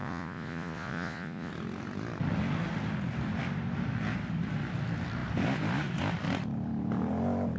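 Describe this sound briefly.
Racing ATV engines running hard, their pitch rising and falling again and again as the quads accelerate, shift and back off, with more than one engine heard at once.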